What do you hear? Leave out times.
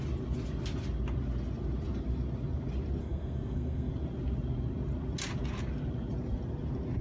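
Inside a Sydney Trains Waratah A-set electric train.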